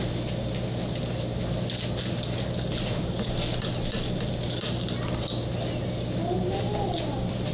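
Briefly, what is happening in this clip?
Close-up eating sounds: spoons and chopsticks clicking against dishes and the metal hotpot, with chewing and the crunch and squish of food, as scattered short clicks over a steady low hum.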